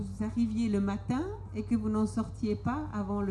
Canal, Bruxelles, Belgique - Waterbus on the canal with guide talking